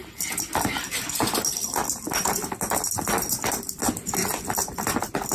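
Cat wand toy's colourful segmented cord rattling and ticking as it is waved and flicked against the tatami mat: a quick, irregular run of sharp clicks.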